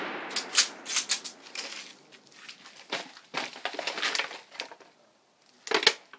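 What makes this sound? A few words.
gunshot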